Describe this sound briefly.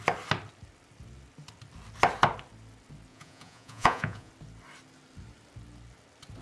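A kitchen knife slicing through a raw sweet potato and striking down onto a wooden cutting board, one sharp knock for each slab.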